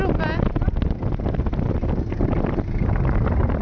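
Strong sea wind buffeting the microphone: a loud, steady, deep rumble with no pitch to it.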